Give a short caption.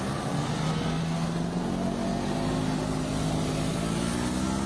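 Many motor scooter engines running together as a pack idles and pulls away.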